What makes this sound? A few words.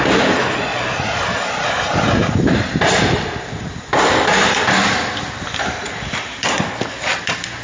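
propane torch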